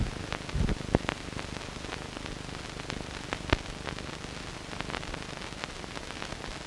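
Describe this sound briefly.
Surface noise of an old film soundtrack running with nothing recorded on it: a steady faint hiss with scattered crackles and pops.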